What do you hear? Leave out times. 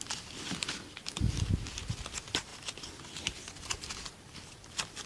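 Palm leaf strips rustling and crinkling as they are folded and pulled through a woven palm pineapple by hand, in faint, irregular crackles and scrapes.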